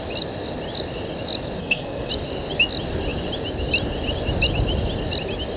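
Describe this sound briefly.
Night chorus of crickets.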